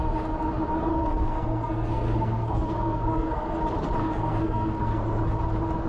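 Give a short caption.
Electric bike's drive motor whining at one steady pitch while cruising at a constant speed. Heavy wind rumble on the microphone and road noise run underneath it.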